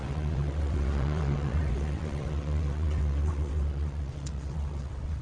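Steady low rumble of a running vehicle engine.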